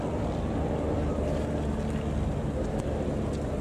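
Piston engines of WWI-replica propeller aircraft, among them a Fokker Dr.I-style triplane, droning steadily overhead.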